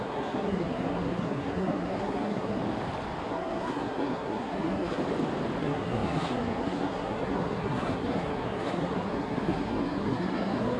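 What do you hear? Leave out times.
Gulf of Mexico surf washing steadily around a wader standing chest deep, with wind on the microphone.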